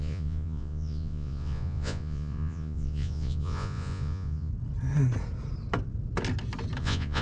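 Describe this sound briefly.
Double-pole 20-amp plastic circuit breakers clicking and scraping as they are handled and hooked into a residential breaker panel.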